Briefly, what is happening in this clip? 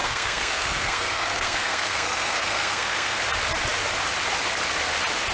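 Small waterfall pouring over limestone ledges and running through a shallow rocky creek: a steady rushing splash of water.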